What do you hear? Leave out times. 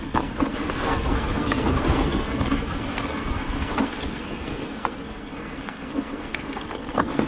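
Mountain bike rolling down a rocky singletrack: tyres grinding over loose stones and the bike rattling, with frequent knocks over bumps. The noise swells and eases in rougher and smoother stretches.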